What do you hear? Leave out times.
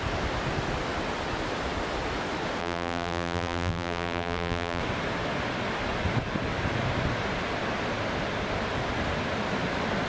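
White-water river rapids rushing in a steady roar of water.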